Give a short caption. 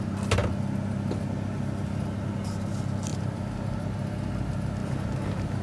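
Chevy Avalanche pickup's V8 engine running at low speed, heard inside the cab as a steady low hum, with a few light clicks and knocks from the cab.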